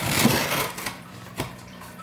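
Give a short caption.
Scissor blade drawn along the packing tape on a cardboard box, slitting it open.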